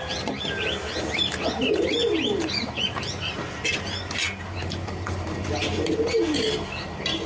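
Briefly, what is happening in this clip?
Birds calling.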